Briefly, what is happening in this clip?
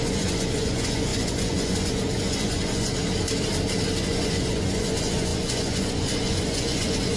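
Stick welding arc crackling steadily as a bead is run on a steel pipe test coupon, over a steady machine hum.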